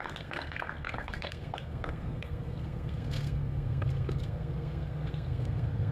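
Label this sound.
applause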